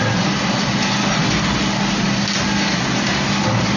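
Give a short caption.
Small electric-motor coffee roasting machine running with a steady hum while the stirring arm in its cooling tray sweeps freshly roasted beans, with a few light clicks.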